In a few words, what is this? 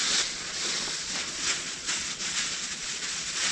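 dry leaves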